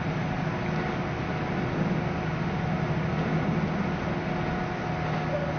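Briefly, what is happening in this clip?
KiHa 75 diesel railcar heard from inside the passenger cabin, running at speed: a steady diesel engine drone over wheel and rail rumble.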